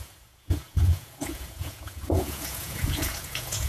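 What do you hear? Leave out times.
Chunks of garadu (yam) deep-frying in hot oil in a kadai, sizzling steadily. A metal slotted spatula stirring the pieces clicks and scrapes against the pan again and again.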